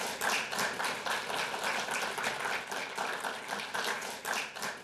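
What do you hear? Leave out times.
An audience applauding: many hands clapping steadily in a small lecture hall.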